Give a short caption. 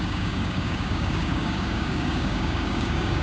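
Thaco Foland diesel truck loaded with acacia logs creeping down a steep forest track, its engine running steadily and growing louder as it comes closer.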